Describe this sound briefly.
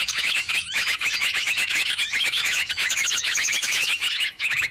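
Bird-lure recording of yellow-vented bulbuls (trucukan) calling: a loud, dense, unbroken chorus of rapid chattering calls, played to draw the birds in to a trap.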